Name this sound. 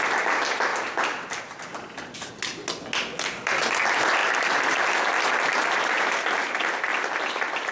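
audience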